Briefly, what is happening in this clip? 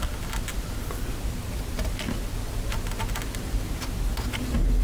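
Soldering iron tip and copper solder wick working over corroded capacitor pads on a logic board, wicking them clean: faint, scattered ticks and small crackles.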